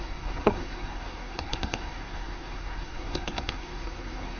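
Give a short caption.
Computer mouse buttons double-clicking: four short groups of quick, sharp clicks, with a single click between the first two groups.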